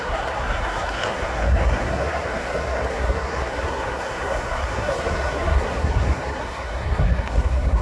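Union Pacific freight train with diesel locomotives rolling, heard from a car driving alongside it: a steady low rumble mixed with road and wind noise, growing louder near the end.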